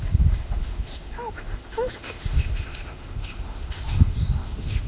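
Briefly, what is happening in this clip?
Birds chirping and calling in short, quick notes that glide up and down.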